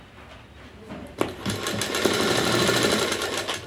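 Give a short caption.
Sewing machine stitching a sleeve onto a blouse.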